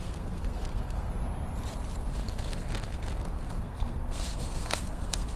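Outdoor night ambience: a low, unsteady rumble with scattered light crackles and clicks, more of them about four to four and a half seconds in.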